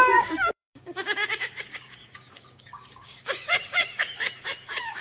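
A cat's loud, wavering meow, cut off under a second in. After a short gap come quieter broken sounds, most of them about 3.3 to 5 seconds in, which are most like soft laughter.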